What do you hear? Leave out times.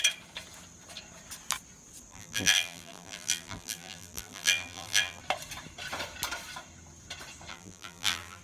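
Metal extension ladder being climbed.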